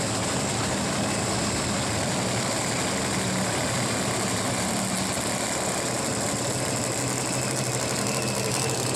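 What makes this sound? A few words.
race car engine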